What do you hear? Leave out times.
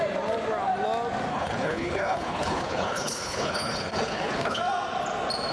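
Basketball being dribbled and bounced on a hardwood gym court, with short high squeaks of sneakers and players' voices calling out, all echoing in a large hall.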